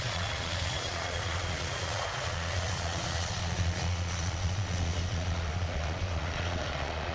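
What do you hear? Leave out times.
Boeing E-3D Sentry's four CFM56 turbofan engines at take-off power during the take-off roll.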